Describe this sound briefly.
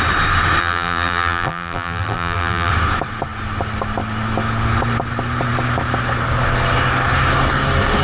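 Motorcycle engine running at road speed with heavy wind rush on the helmet-mounted microphone.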